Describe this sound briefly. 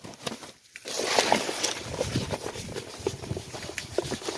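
Thick plastic sheeting rustling and crinkling as it is pulled and handled in a crawlspace, with irregular scuffs and knocks from a person shifting on the dirt and working beside a plastic bucket.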